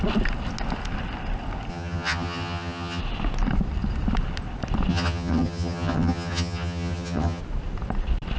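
Irregular clicks, scuffs and knocks of a climber's hands and shoes on rock while climbing, over wind rumbling on the microphone.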